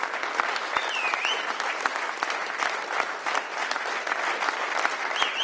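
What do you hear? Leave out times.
Audience applauding steadily, with a few high whistles rising above the clapping in the first two-thirds.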